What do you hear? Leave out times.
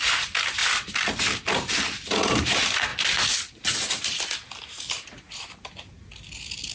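Scissors snipping through stiff brown kraft pattern paper in a run of short cuts, with the paper rustling and crinkling as it is turned and held.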